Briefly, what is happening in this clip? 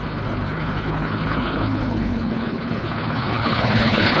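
Road traffic on a paved street.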